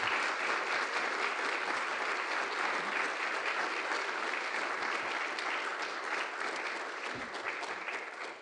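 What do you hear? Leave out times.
Lecture-hall audience applauding.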